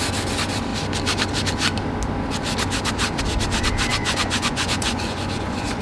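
Cloth rubbed briskly over a walnut chair part, working orange oil into the wood: a quick run of scratchy rubbing strokes, thinning briefly about one and a half seconds in.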